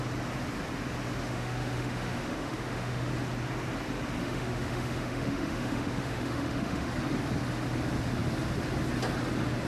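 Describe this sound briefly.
Steady low drone of a passing cargo ship's engine.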